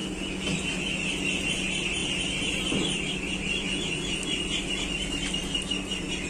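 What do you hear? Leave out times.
Outdoor ambience of insects and birds chirping: a steady, rapidly pulsing chirp runs throughout.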